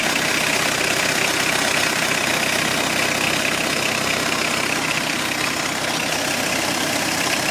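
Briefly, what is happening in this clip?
Fiat Scudo's 1.9-litre turbodiesel engine idling steadily, with the rapid, even knock of diesel combustion.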